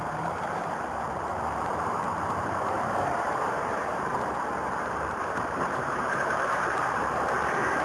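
Steady rushing roar of road traffic, swelling slightly near the end.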